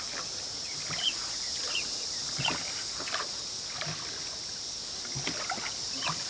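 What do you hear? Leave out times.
Wooden rowboat being rowed on calm water: irregular small splashes, drips and knocks of the oars, over a steady high hiss.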